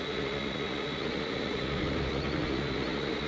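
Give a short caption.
A small radio-controlled drone's electric motors and propellers whining steadily, heard close up through its own onboard camera as it lifts off and climbs.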